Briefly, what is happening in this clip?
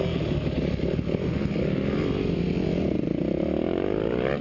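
Motocross bike engine heard on board while riding a dirt track, its revs climbing and dropping over and over as the rider accelerates and backs off.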